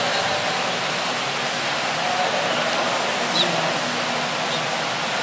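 Steady, even hiss of noise, with faint low steady tones behind it.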